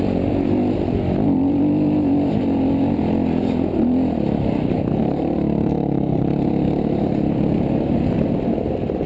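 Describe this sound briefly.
KTM dirt bike engine running, heard from a camera on the bike and muffled, its pitch rising and falling with the throttle as it rides over slickrock.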